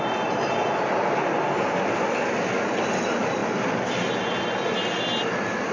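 Calcutta tram car running on its rails, heard from inside the passenger compartment: a steady, loud rumble of wheels and car body, with faint brief high squeals near the start and again about four and a half seconds in.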